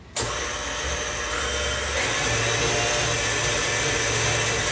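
Electric stand mixer switched on about half a second in and running steadily, beating vanilla into the creamed cake mixture.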